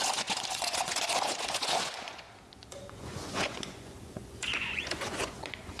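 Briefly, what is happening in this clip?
Packaging crinkling and rustling, with many small clicks and knocks, as plastic drinking cups are unpacked and handled.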